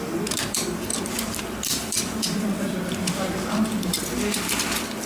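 A few light, sharp clicks and ticks from metal tweezers and the phone's motherboard as the board is lifted out of the frame, spread irregularly over a low steady background hum.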